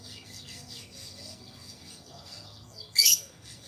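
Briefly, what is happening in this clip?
Lovebird chirping in a fast, continuous run of high twittering notes.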